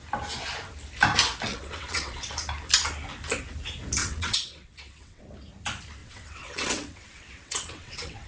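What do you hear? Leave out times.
People eating: spoons tapping and scraping a metal frying pan and bowls in scattered clicks, with chewing and slurping.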